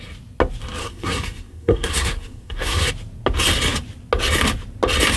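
Paint scraper drawn in repeated strokes, about two a second, across the mahogany back of a Gibson SG Special body, lifting a finish softened by chemical paint stripper. Each stroke starts with a click and runs into a short scrape.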